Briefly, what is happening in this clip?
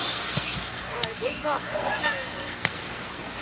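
Shouting voices of soccer players and spectators calling out during play, in short scattered calls.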